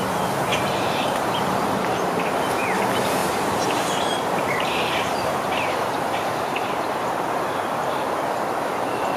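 Steady outdoor background noise with a few faint, short bird chirps, mostly in the first half.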